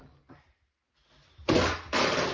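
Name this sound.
wooden boards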